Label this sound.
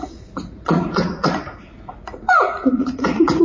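spoon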